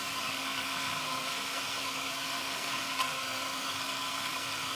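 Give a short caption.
Electrolux countertop blender running steadily on its highest speed setting, blending mulberries with ice, with a steady motor hum.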